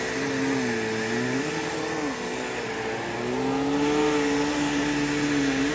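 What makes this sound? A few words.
vacuum cleaner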